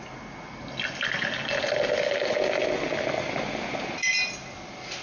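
Carbonated cola poured from a can into a glass jar, fizzing as it fills, from about a second in to about four seconds in. Then a short, high clink.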